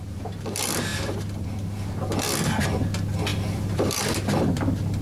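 Half-inch ratchet with a 16 mm socket tightening a lawn mower's blade bolt: three short bursts of ratchet clicking, about a second and a half apart, as the handle is swung back between pulls.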